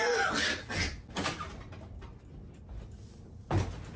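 A person's vigorous body movements on a floor: a loud yelled outburst with scuffling at the start, a few short knocks, then one sharp thump near the end.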